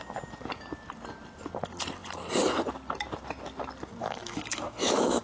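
A person slurping strands of hot-pot sauerkraut coated in sesame sauce off chopsticks and chewing, with small wet mouth clicks between two louder slurps, about two and a half seconds in and again near the end.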